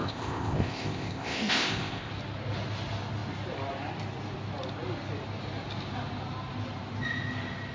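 Restaurant background: indistinct voices over a steady low hum, with a short hissing burst about one and a half seconds in and a brief high beep near the end.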